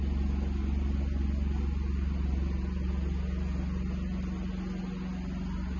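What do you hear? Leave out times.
Steady low droning hum over an even hiss, unchanging throughout.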